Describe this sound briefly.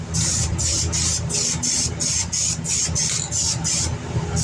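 Aerosol spray-paint can shaken by hand.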